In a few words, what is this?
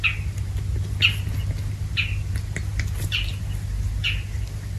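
animal call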